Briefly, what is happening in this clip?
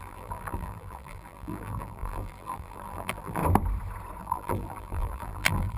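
Wind buffeting the microphone in irregular low gusts as a canoe is paddled through choppy water, with splashes and slaps of water against the hull and paddle.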